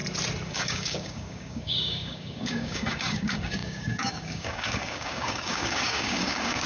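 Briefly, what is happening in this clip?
Sharp wet slaps and knocks as live catfish flap on muddy grass and are handled into a metal pot.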